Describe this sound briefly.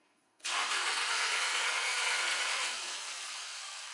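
Honda Civic 16-valve gasoline engine cranked by its starter with the timing belt removed: the camshaft and valves don't move, so the engine turns over but doesn't start.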